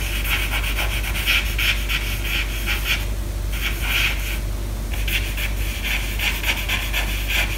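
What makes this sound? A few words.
charcoal drawing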